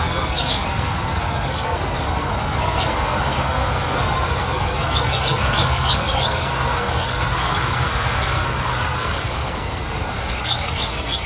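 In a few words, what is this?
bird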